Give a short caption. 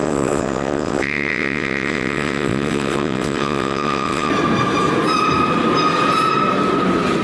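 Small electric motor of an automatic ice-fishing jigging device whining as it jigs the rod on a preset program.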